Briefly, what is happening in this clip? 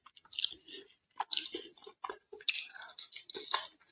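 Close-miked eating sounds: a person chewing mouthfuls of rice and chicken curry eaten by hand, a quick irregular run of short chewing clicks and smacks.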